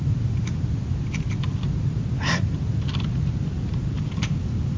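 A few scattered clicks from a computer keyboard and mouse being worked, irregularly spaced with one louder click about halfway through, over a steady low hum.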